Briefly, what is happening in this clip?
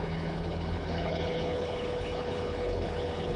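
Kubota BX23S compact tractor's three-cylinder diesel engine and front-mounted snowblower running steadily as it clears heavy wet snow.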